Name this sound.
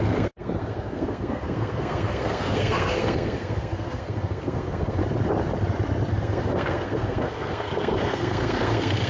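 vehicle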